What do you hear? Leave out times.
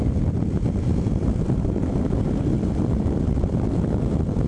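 Steady low wind rumble on the microphone while riding a Rusi SSV200 motorcycle at road speed, with the bike's engine and road noise mixed in underneath.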